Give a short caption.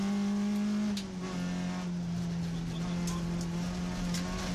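Rally car engine heard from inside the cabin, driven hard on loose gravel.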